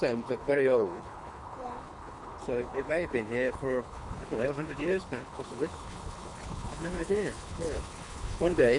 Efford Walk Two: About Effod cemetery - About Effod cemetery
UK, 24 September 2010, ~17:00